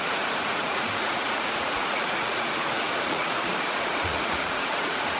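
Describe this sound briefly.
Steady rush of a rocky stream flowing over rocks, with a few faint clicks.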